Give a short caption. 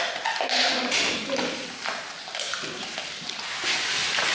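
Voices talking, with frequent short knocks, thunks and light clinks of knives and utensils on a cutting board while wild boar meat is being cut up.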